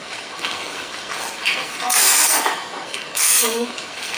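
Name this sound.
hairspray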